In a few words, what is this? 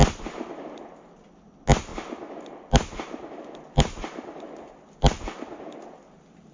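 pistol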